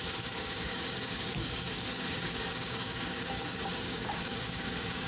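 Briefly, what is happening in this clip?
Butter and oil sizzling steadily in sauté pans of king trumpet mushrooms and broccolini, with garlic cloves just added. A couple of light knocks.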